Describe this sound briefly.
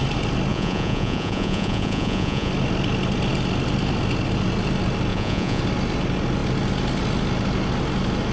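An engine running steadily, an even low hum with no change in speed.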